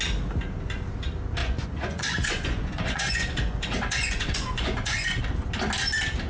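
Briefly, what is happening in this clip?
Scattered metallic clanks and clinks as the engine and shop hoist are worked to pull the engine out of the car, over a steady low rumble.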